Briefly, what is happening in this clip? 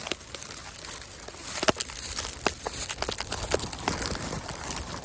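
Footsteps crunching and squeaking through fresh snow as someone walks, with a steady hiss of snow and wind behind them.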